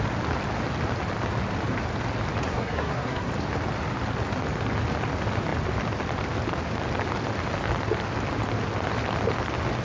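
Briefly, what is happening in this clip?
Steady rain falling and pattering.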